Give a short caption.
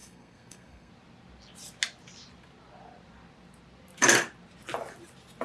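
Paper collage pieces being handled, shuffled and slid over a cutting mat: several short rustles.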